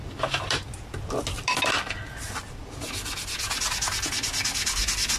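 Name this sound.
paper rubbing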